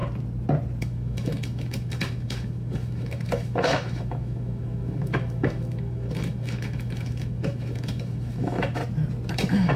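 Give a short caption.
A tarot deck being shuffled by hand: cards flicking and snapping against each other in irregular clicks, with sharper knocks as piles are set down and squared on the table. A steady low hum lies beneath.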